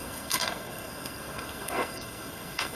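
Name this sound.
mitre guillotine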